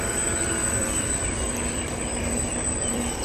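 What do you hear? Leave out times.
Drive motors of an RC model fast ferry whining steadily over a low rumble.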